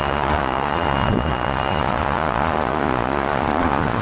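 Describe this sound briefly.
Diesel engines of Hitachi Zaxis tracked excavators running steadily while they work demolition debris, the low drone rising and falling.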